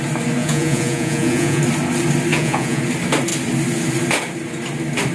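Boat engine running steadily, a low even hum, with scattered light clicks and knocks over it.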